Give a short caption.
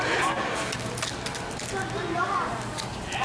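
Indistinct voices talking in a large indoor arena, with scattered light clicks and a steady low hum underneath.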